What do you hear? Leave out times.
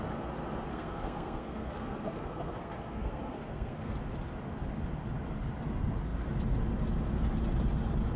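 Car driving, heard from inside the cabin.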